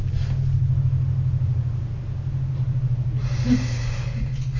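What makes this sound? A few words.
breathing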